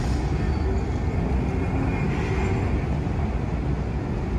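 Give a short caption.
City street traffic: cars and a minivan passing one after another over a steady hum of road noise.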